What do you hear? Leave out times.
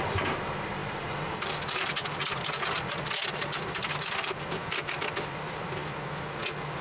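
Rapid clicking and clattering of small hard objects over a steady low hum.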